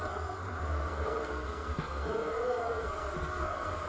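Wind buffeting an action camera's microphone while being towed aloft on a parasail, a steady, fluttering rumble with one sharp click about a tenth of a second in.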